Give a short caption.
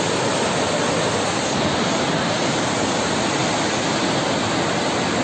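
White water of a forest waterfall rushing and cascading over boulders, a steady loud rush of water.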